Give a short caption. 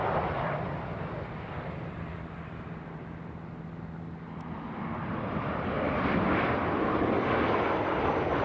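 Skymark Airlines Boeing 737-800 jet passing low on landing approach.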